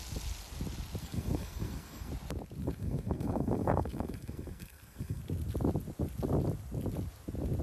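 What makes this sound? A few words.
camera shutter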